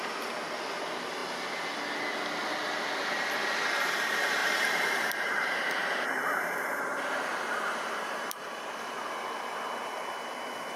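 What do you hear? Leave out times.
Steady background noise of construction machinery and vehicle traffic.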